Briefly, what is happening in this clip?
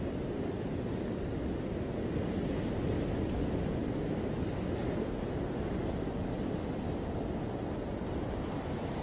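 Ocean surf breaking and washing up on a beach.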